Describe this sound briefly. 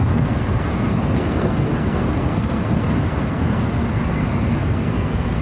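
Steady running noise inside a Shinkansen bullet train's passenger cabin at high speed: an even rumble of wheels on rail and rushing air.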